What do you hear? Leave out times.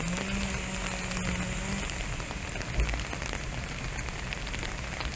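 Steady patter of light rain on leaves and grass.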